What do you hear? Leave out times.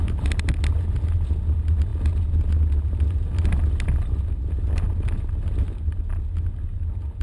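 Off-road vehicle driving down a rough dirt track: a steady low rumble with frequent knocks and rattles.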